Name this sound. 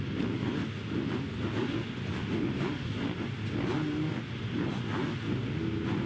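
motorcycle engines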